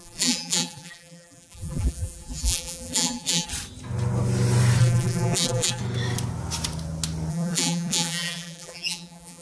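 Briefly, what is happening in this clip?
Ratchet wrench with a socket run down on the lower ball joint nut.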